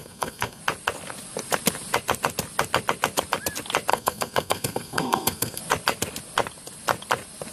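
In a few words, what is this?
knife chopping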